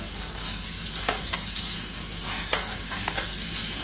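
Scissors cutting thin clear plastic packaging: a few faint snips and crackles, about one to two seconds in and again near the end, over a steady hiss.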